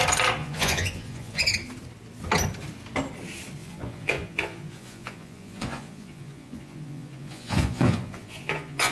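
Wooden broom-winding machine in use as broom corn is wound and wired tight onto a broom handle: irregular knocks, clicks and creaks from the machine and the dry straw, with a heavier thump about seven and a half seconds in.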